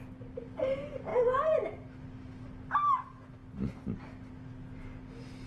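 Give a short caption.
A boy's high-pitched squealing.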